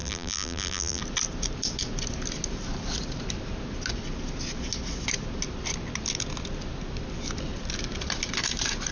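Small, irregular clicks and scrapes of DB9 serial connectors being handled and pushed together, with two sharper clicks about one and a half seconds in and another near the end.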